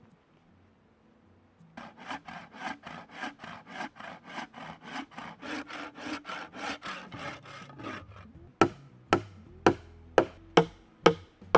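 A hand saw cutting through a green wooden pole in quick back-and-forth strokes, about four a second. Then seven sharp blows about half a second apart, striking a wooden peg into a log frame.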